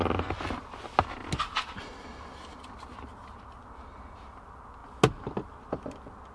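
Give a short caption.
Handling noises of a hand tool and wiring.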